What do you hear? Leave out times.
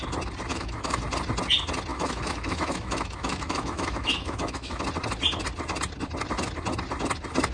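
Treadle sewing machine stitching in quick, steady ticks as the needle punches through water-soluble paper held in an embroidery hoop.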